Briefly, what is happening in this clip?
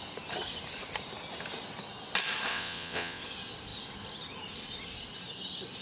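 A stunt scooter clattering and banging on concrete: many sharp metallic impacts and rattling clinks at uneven intervals.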